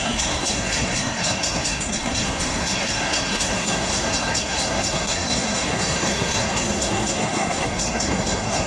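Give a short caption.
Freight train of covered hopper cars rolling past a grade crossing at speed: a steady rumble and clatter of steel wheels on the rails.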